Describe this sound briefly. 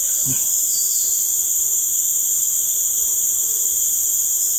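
Insects shrilling steadily in the forest, a continuous high drone at two pitches.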